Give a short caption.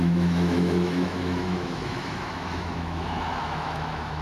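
A car driving past.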